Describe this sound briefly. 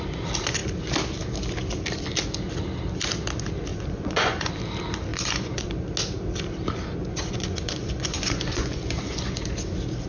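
Panini Mosaic baseball cards being handled and flipped through by hand: irregular light clicks, snaps and rustles of glossy card stock and plastic holders.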